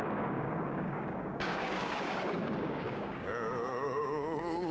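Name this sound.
sound effect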